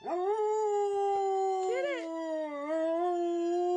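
A dog howls in one long, drawn-out howl at a fairly steady pitch, with a brief upward break about two seconds in and a slight sag in pitch after it. She is howling in response to a siren.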